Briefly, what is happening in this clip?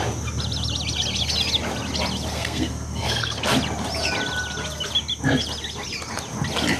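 Young purple swamphens calling: many short, high chirps and clucks, with a few sharp knocks in between.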